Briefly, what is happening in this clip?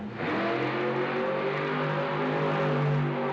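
Monster truck engines revving hard.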